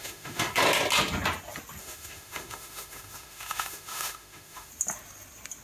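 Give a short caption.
Kitchen handling noises.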